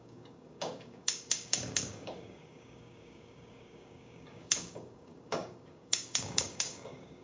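Gas stove burner's spark igniter clicking in two quick runs of about four clicks a second, with a single click between them.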